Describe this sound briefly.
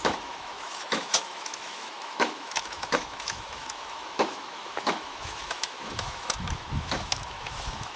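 Bamboo being cut and split with a blade: quick irregular wooden knocks and cracks, with five louder strikes that ring briefly.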